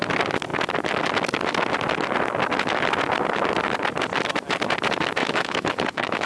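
Twin OMC 5.0-litre V8 engines of a 1987 Bayliner 2850 Contessa flybridge cruiser running steadily with the boat on plane, heard from the open flybridge with wind gusting on the microphone.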